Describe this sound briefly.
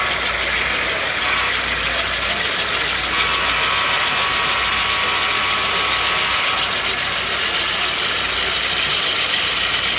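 Horn of a sound-equipped HO-scale model diesel locomotive blowing three long blasts, each longer than the last, over the steady din of a busy exhibition hall.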